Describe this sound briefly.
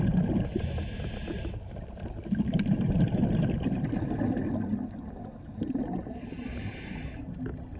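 A scuba diver breathing through a regulator underwater.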